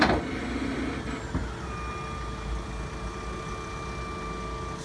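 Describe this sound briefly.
Hydraulic drive of an Algema Blitzlader 2 tilting car-transporter bed on a Ford Transit running with a steady whine over the idling truck, as the bed tilts down and a car is drawn up onto it. Several sharp metal clanks.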